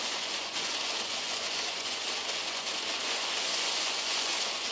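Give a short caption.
Heavy rain pelting the car's roof and windshield, heard from inside the cabin as a loud, steady hiss, with a low steady hum underneath.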